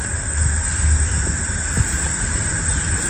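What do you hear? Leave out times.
Outdoor garden ambience: birds calling a few times over a steady high insect hum, with a low rumble underneath.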